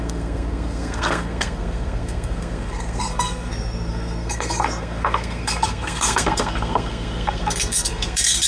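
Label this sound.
tools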